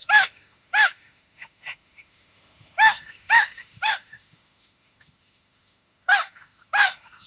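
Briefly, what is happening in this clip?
A dog barking repeatedly in runs of short, sharp barks, with brief pauses between the runs.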